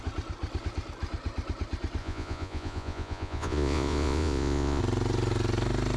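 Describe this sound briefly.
Enduro motorcycle engine running at low revs with an even, pulsing beat.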